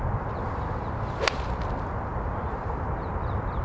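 A six-iron striking a golf ball: one sharp, crisp click about one and a half seconds in, over steady wind rumble on the microphone.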